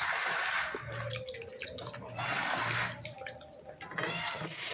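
Wet eating sounds: fish head and rice being broken and squished by hand, then chewed, in about three short bursts.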